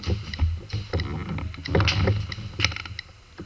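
Paintball markers firing in irregular pops, some in quick strings, over a rumbling, knocking handling noise from the moving camera.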